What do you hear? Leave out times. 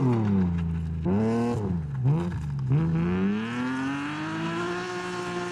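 BMW M3 E36 rally car's straight-six engine at full throttle, revs climbing and dropping sharply through gear changes and lifts off the throttle, with tyre noise on gravel. It fades as the car moves away.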